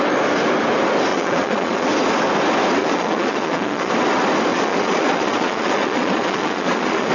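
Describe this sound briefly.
Moscow Metro 81-717/714 subway train running at speed, heard from inside the passenger car: a loud, steady noise of wheels on rails and running gear.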